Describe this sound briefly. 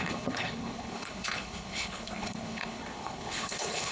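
Irregular metallic clicks and clacks from the levers and fittings of a 1949 38 hp Blackstone stationary diesel engine being worked by hand to get it ready to start.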